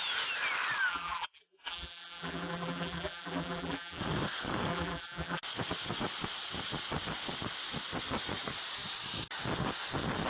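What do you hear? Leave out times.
Angle grinder grinding into a steel blade, its motor whining steadily over the rasp of the disc on metal.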